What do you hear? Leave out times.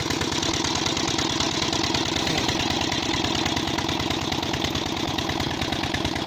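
Single-cylinder 20 hp China diesel engine running steadily, driving a belt-driven irrigation water pump under load, with a rapid, even firing beat.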